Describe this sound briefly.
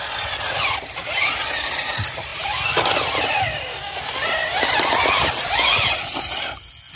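Small electric motors and plastic gearboxes of toy RC cars whining, rising and falling in pitch as the cars speed up, slow down and turn, with short pauses where they stop.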